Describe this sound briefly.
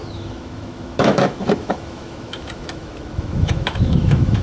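A hand wrench clicking and clinking against a car battery's negative terminal clamp and bolt as the clamp is fitted and tightened down: a scatter of sharp metallic clicks.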